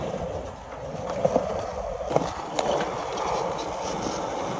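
Skateboard wheels rolling on a concrete skatepark surface: a steady rolling rumble with a few sharp clicks along the way.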